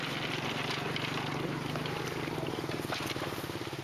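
Small single-cylinder gasoline engine of a Cambodian bamboo train (norry) running steadily at a low, even speed.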